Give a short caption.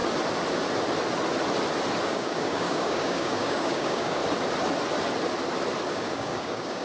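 Rushing water of a mountain creek cascading through a rocky gorge.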